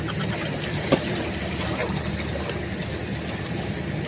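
Steady low drone of a boat engine, with a faint click about a second in.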